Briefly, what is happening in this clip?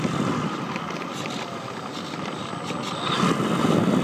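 Wind rushing over the microphone of an iPhone riding on a model Cessna, mixed with the plane's motor and propeller, as it rolls along a road.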